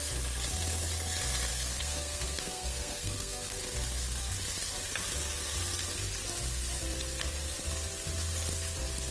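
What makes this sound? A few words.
frying pan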